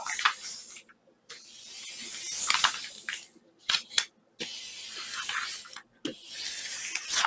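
Rustling of a diamond painting canvas's protective cover sheet as hands fold it back and slide over it, in about three long swells with short quiet gaps between.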